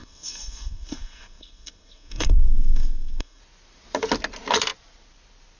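Mercedes-AMG G-Class door shutting with one heavy, deep thud about two seconds in, among smaller clicks. Near the end comes a quick run of metallic clicks as the key fob is handled at the centre console.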